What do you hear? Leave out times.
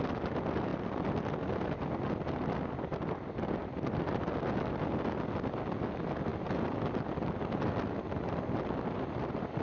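Wind buffeting a microphone held out of the window of a moving passenger train, over the train's running noise on the rails.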